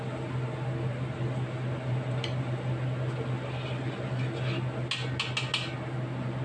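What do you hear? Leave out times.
Metal spoon scraping and clinking against a metal wok in short, scattered bursts while a cornstarch-thickened sauce is stirred, over a steady low hum.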